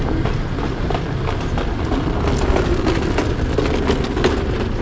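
City street ambience: a steady low rumble of traffic, with footsteps clicking on paving stones about twice a second.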